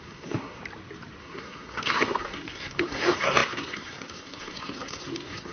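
Water sloshing around legs wading in shallow, muddy water, with two louder splashes about one and a half and three seconds in.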